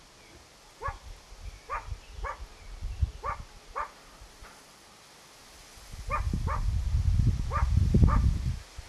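A dog barking repeatedly in short, pitched barks, about ten of them at uneven intervals. A louder low rumble runs through the second half.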